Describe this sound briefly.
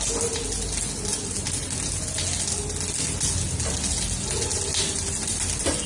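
Thuthuvalai leaves, dried red chillies and spices sizzling as they are dry-roasted in a small iron kadai and stirred with a steel spoon.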